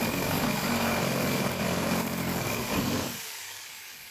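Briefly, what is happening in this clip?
Jigsaw cutting a hole through the thick insulated plastic lid of a large ice chest.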